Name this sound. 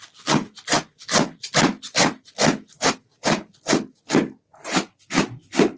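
knife chopping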